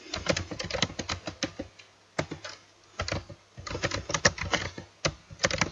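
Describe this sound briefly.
Computer keyboard typing in quick, irregular runs of keystrokes broken by short pauses.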